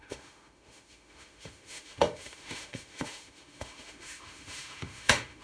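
Hands kneading soft yeast dough in a plastic bowl: irregular knocks and thumps of the dough being pressed and slapped against the bowl, the two loudest about two and five seconds in.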